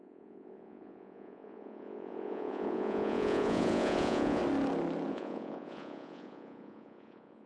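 Two race cars passing at speed, their engine sound building as they approach, loudest about three and a half seconds in, then dropping in pitch and fading as they pull away.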